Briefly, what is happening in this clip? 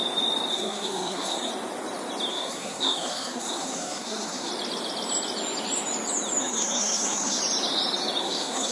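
Birds singing in woodland over a steady outdoor hiss.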